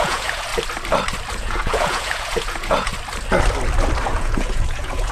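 Water splashing and sloshing as a man climbs out of a chest-deep water tank, with water streaming off his soaked clothes and gear.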